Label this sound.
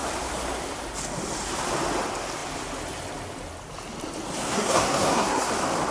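waves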